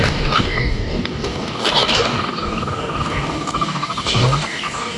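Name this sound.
animal call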